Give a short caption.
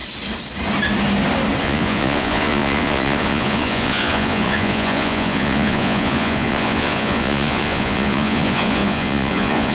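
Loaded autorack freight cars rolling past at close range: a loud, steady rumble and clatter of steel wheels on rail, with brief high wheel squeals now and then.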